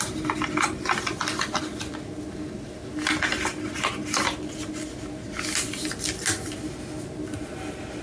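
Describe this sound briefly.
Origami paper being folded and creased by hand: faint crinkles and crisp clicks of the sheet, coming in irregular clusters with short pauses between them.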